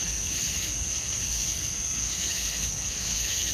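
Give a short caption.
Night-time insect chorus.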